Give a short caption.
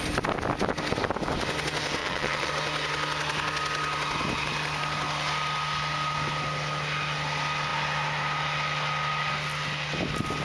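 Small helicopter flying low over a corn field to shake pollen loose with its rotor wash.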